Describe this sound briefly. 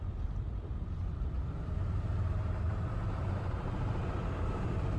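Ceccato CSA-20 screw air compressor running on load while its delivery pressure climbs.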